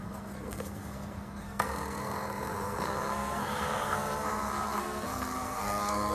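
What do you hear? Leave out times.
Electric motor of a radio-controlled model speedboat whining.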